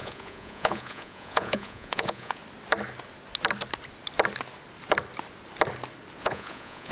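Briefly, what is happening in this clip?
Gränsfors Bruk Scandinavian Forest Axe chopping into a dead but still solid log.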